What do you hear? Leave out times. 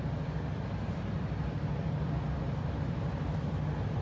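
BART train heard from inside the passenger car while running along the track: a steady, loud rumble of wheels on rail and car body.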